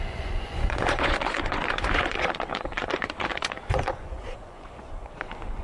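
Clear plastic fish-shipping bag crinkling and rustling as it is handled and lifted out of its foam-lined box, a dense crackle that is loudest through the first half and then fades.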